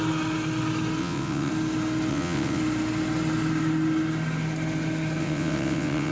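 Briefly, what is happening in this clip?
Hydro jetter running, jetting water through a sump pump drain line: a steady engine-like hum over the rush of the water jet, which sounds like a boat in the water.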